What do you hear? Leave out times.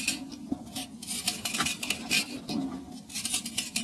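A lump of packed, dried sand scraped with a small knife blade and crumbled by a thumb: a gritty rasping in repeated short strokes as the sand breaks away.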